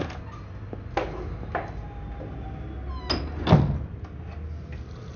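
A room door shutting with a sharp knock, followed by several scattered knocks and clunks over the next few seconds.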